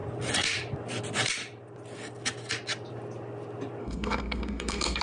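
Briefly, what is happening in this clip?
Food packaging being handled: paper and plastic crinkling and rustling.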